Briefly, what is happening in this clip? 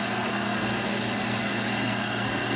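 Kitamura Mycenter 1 vertical machining center running.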